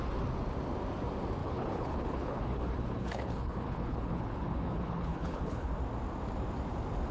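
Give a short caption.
Steady city street traffic: cars and other motor vehicles running past.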